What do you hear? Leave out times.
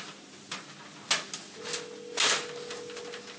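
Small screwdriver working a screw on a plastic bar connector (terminal strip) while wires are handled: scattered light clicks and taps.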